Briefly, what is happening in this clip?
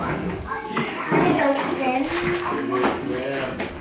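Voices talking in the background through most of the stretch, broken by a few sharp knocks and clatters of things being handled on a kitchen counter.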